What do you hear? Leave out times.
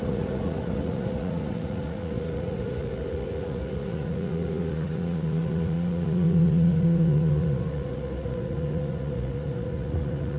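Cabin noise of a Boeing 737-700 heard from a seat over the wing, its CFM56-7B jet engines running at low power on the ground as a steady hum.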